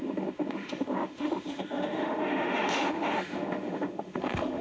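Rustling handling noise of a hand holding and touching an iPad, with two sharp taps close together about four and a half seconds in.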